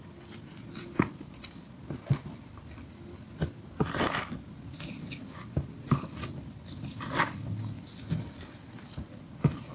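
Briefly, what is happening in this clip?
Hands crushing and squeezing broken gym chalk reform chunks and loose chalk powder: an irregular run of dry crunches and crackles, with a few louder crunches now and then.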